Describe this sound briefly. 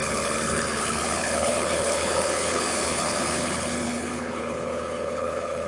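New Holland T7070's overboosted 6.7-litre NEF six-cylinder diesel running through an open exhaust pipe.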